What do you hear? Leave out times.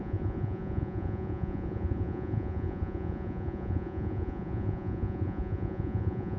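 Steady cabin noise of an Airbus A321neo climbing after takeoff: its Pratt & Whitney geared turbofan engines running at climb power, with airflow over the fuselage, heard from inside the cabin over the wing. An even, low-heavy drone with a few faint steady tones above it.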